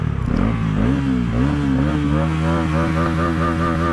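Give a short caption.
Bajaj Pulsar NS400Z's 373cc single-cylinder engine revved in short blips.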